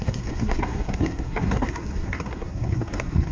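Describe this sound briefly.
Mountain bike riding fast down a dry dirt trail: a steady low rumble of wind on the microphone and tyres on dirt and leaves, with frequent sharp clicks and rattles as the bike hits bumps.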